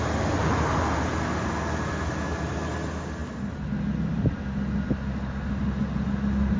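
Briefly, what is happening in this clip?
Ford 6.8-litre Triton V10 gasoline engine idling with a steady low hum.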